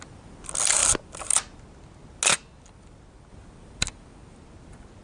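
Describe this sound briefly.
Vintage film camera being worked by hand: a run of sharp mechanical shutter clicks alternating with short mechanical rasps, with brief silences between them.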